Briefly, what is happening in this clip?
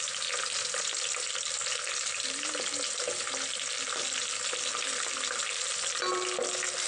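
Chopped garlic and onions sizzling in hot oil in a pot, with a steady hiss.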